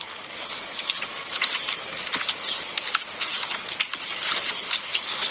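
Irregular light clicks and taps, several a second and uneven in spacing, over faint rustling.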